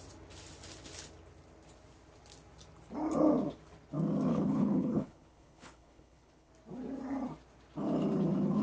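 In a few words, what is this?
dog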